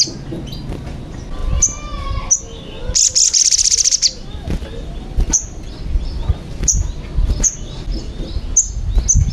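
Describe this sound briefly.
Male olive-backed sunbird (sogon) singing.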